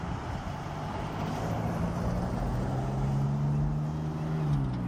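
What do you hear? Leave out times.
Diesel freight locomotive approaching, its engine's low drone and the rumble of the train growing louder.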